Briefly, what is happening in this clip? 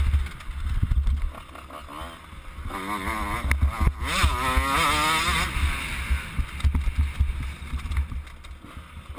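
85cc two-stroke motocross bike engine revving up and falling back again and again as it is ridden hard on a dirt track, easing off briefly a couple of times for corners. Wind rumbles on the microphone throughout.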